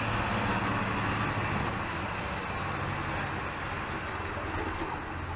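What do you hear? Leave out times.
City street traffic.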